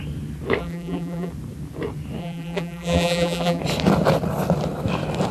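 Close-up chewing and crunching of chunks of white chalky clay. Soft, scattered crackles at first, then a louder, denser run of crunching from about two and a half seconds in, with a few sharp cracks.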